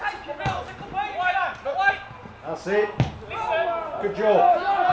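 Football kicked twice during play, sharp thuds about half a second in and, louder, about three seconds in, over voices calling across the pitch.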